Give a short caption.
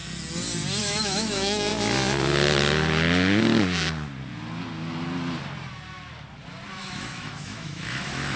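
Dirt bike engines revving on a motocross track, the pitch climbing and dropping as the bikes accelerate, shift and pass one after another.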